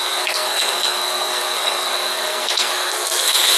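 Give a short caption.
Boiled chicken breast being pulled apart by hand: faint soft squishing and tearing, with a few light clicks.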